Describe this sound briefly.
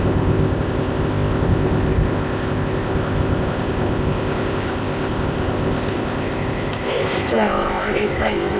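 Steady outdoor background noise.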